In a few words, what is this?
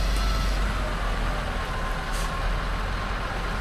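vehicle engine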